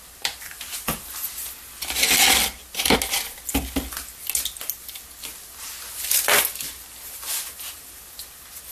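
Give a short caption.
Metal spring clamps being opened and snapped onto the edge of glued plywood organ parts on a workbench, with scattered knocks and clicks as the clamps and wood are handled.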